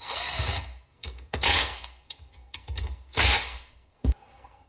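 Cordless drill/driver running in three short bursts, about half a second each, backing out the bolts of a two-stroke KTM 85 cylinder's power valve cover, with a sharp click a little after four seconds.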